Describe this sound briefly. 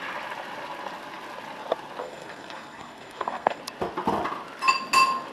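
Beaten egg going into a hot cast-iron skillet of fried corn tortilla pieces.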